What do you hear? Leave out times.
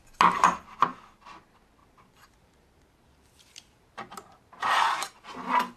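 Workshop handling of wood.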